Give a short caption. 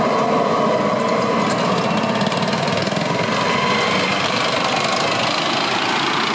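M1 Abrams tank passing close by.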